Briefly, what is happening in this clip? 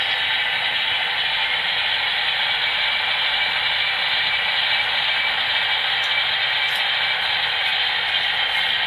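HO-scale Baldwin Centipede diesel model's onboard sound system playing a steady diesel prime mover, mixed with the model's wheels running on the track.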